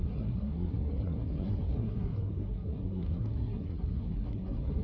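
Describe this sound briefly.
Airliner cabin noise during the landing roll: a loud, steady rumble of the jet engines and the wheels rolling on the runway, with a faint steady hum under it, heard from inside the cabin.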